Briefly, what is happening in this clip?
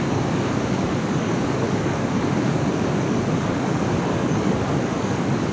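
Fast, icy mountain river rushing over rocks and boulders: a steady, even rush of water.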